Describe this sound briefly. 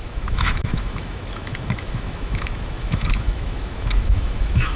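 Wind rumbling on a GoPro's microphone.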